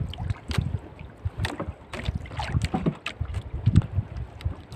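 Sea water lapping against a small outrigger canoe's hull, with wind buffeting the microphone and scattered light knocks and taps.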